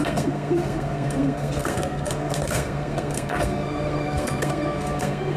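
Fingerboard being flicked, flipped and landed on a tabletop: irregular clicks and clacks of the small deck and wheels striking the surface, with a couple of sharper knocks in the middle, over a low steady hum.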